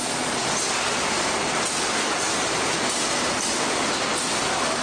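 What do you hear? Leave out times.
PE protective film coating line running: a steady, loud machine noise, mostly an even hiss, with faint high-pitched whines on top.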